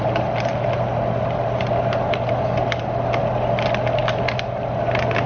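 Ground meat and diced onions sizzling in an enamelled cast-iron pot, with irregular crackles and pops over a steady hum.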